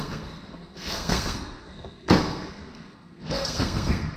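Someone bouncing on a gymnastics trampoline: a thudding landing on the bed about once a second, each with a short rushing swell.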